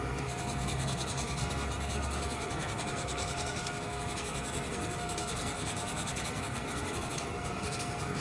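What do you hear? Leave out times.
Pencil scratching on paper as small detail strokes are drawn, in short uneven patches.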